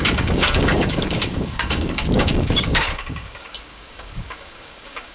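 Wind buffeting the microphone with a heavy low rumble, mixed with clicks and rattles of wiring and sheet-metal parts being handled. The wind drops about three seconds in, leaving occasional light clicks.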